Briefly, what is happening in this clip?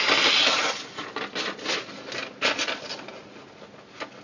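Steel knife blade stroked along a 1500-grit diamond sharpening stone.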